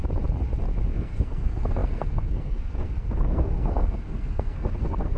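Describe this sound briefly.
Wind buffeting the microphone as a steady low rumble, with small waves splashing irregularly against concrete breakwater blocks.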